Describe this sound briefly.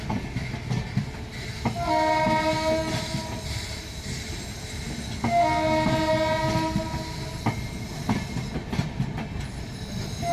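Rajdhani Express coaches rolling past, their wheels clicking over the rail joints in a steady clickety-clack under a constant rumble.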